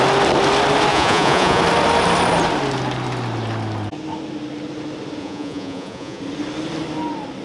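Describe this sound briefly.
80 Series Toyota LandCruiser's engine working under load and revving up and down as the truck crawls up rock ledges, its pitch rising and falling.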